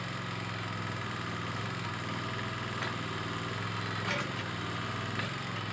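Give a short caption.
Terramite T5C mini backhoe-loader's engine running steadily as the backhoe digs, with a few sharp knocks.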